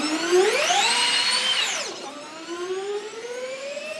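Jaguar Formula E electric race car accelerating: its electric motor and drivetrain whine rises steeply in pitch, holds, and falls away about two seconds in, then a second whine climbs slowly and steadily.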